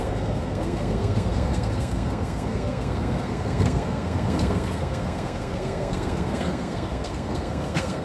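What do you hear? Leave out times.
Mercedes-Benz Citaro C2 city bus under way, heard from inside the cabin: a steady engine and road rumble with a shifting drivetrain hum, a thin steady whine, and scattered knocks and rattles.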